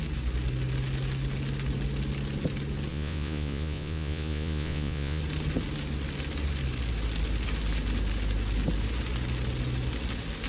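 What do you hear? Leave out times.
Heavy rain pattering on a road vehicle, with scattered sharp drops over a dense rumble of road noise.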